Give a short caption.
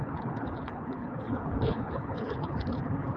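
Steady road and traffic noise heard from inside a car's cabin while driving through a road tunnel: tyre and engine rumble with a low steady hum.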